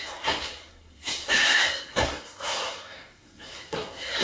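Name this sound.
dumbbell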